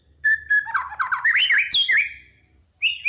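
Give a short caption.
Medan-type white-rumped shama (murai batu) singing vigorously.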